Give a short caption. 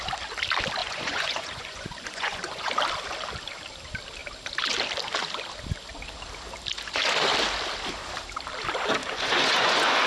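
Kayak paddle strokes in calm river water: the blades splash and drip, with many small drips.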